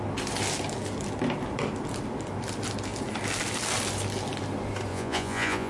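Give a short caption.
Clear plastic packaging rustling and crinkling as it is handled, with a few sharp clicks and taps, over a low steady hum.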